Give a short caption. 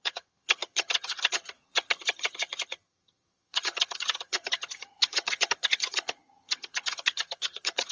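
Computer keyboard typing.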